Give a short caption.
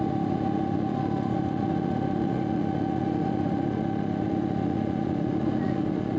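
Boeing 777-200ER's GE90 turbofan engines at climb power, heard inside the cabin over the wing: a steady, loud drone with a constant high fan tone over a low hum.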